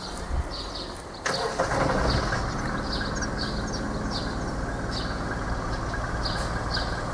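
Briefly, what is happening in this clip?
A vehicle engine running steadily.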